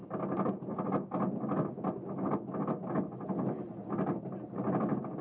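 Amusement-park ride running: a loud, rough rumble with rapid rattling and clatter throughout.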